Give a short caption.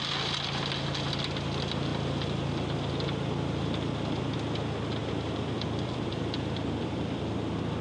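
Vibrafloor reclaimer emptying a hopper of crystal potash: a steady low machine hum under a continuous hiss and crackle of potash crystals pouring and sliding over steel.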